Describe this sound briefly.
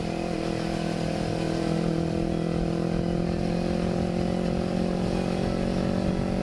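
Motorcycle engine running at riding speed over a steady rush of wind noise, its note dropping off and picking up again several times as the throttle is eased and reopened.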